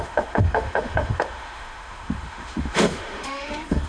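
Knuckles knocking on a glass-panelled door: a quick run of about eight raps in the first second and a half. About three seconds in there is a louder bump as the door is opened.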